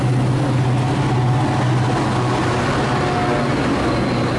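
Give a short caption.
A train running close past the station platform.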